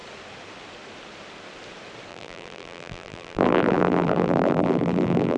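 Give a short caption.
Steady rain.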